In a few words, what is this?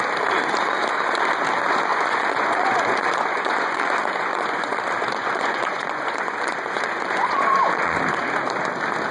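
applause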